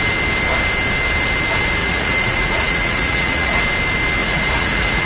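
Steady hiss with a constant high-pitched electrical whine, without any distinct knocks or clicks.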